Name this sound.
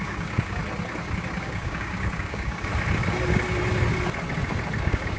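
car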